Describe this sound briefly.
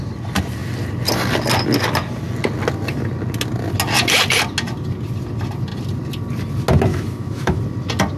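Metal clicks and knocks of tools and parts as a new balancer shaft assembly is bolted up under a Toyota 2AZ-FE engine, with short bursts of ratcheting.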